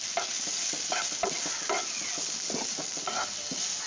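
Onions and green chillies frying in mustard oil with a steady sizzle, while a wooden spatula stirs and scrapes across the wok in quick, irregular strokes.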